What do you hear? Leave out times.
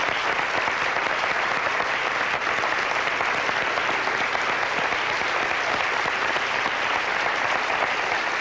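Studio audience applauding steadily and at length: an entrance ovation for a talk-show guest.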